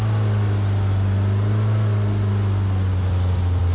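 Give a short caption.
Side-by-side UTV engine running at low, fairly steady speed while driving a trail.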